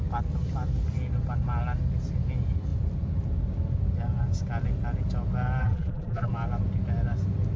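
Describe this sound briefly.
Steady low rumble of a car's engine and tyres heard from inside the cabin while driving in slow city traffic, with short faint snatches of a voice on and off.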